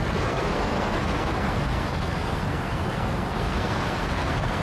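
Steady rush of wind buffeting the microphone, with a low rumble, over the wash of choppy, whitecapped sea.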